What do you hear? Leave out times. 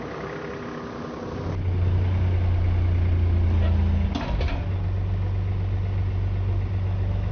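John Deere compact diesel tractor running steadily while pulling a laser-controlled box blade through dirt.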